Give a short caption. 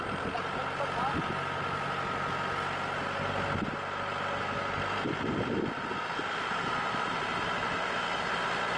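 Kubota M6040SU tractor's diesel engine running steadily as the tractor drives slowly over stubble, with a few knocks and clatters.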